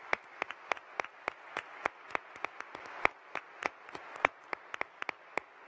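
Audience applauding, with a few sharp claps close to the microphone standing out at about three a second; the applause dies away near the end.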